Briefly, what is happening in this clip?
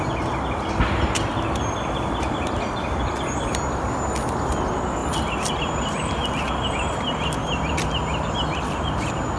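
Songbirds in a yard.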